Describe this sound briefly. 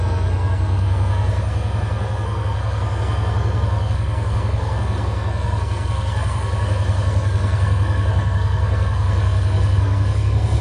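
Henschel diesel locomotive hauling a passenger train.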